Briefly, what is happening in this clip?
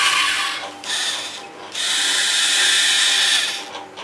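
Small geared DC motors of a remote-controlled robot arm and gripper whirring in bursts as they are switched on and off.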